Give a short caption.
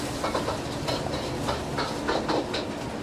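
Fried rice sizzling in a hot wok as it is stir-fried: a steady hiss with repeated sharp clanks of a metal utensil against the pan.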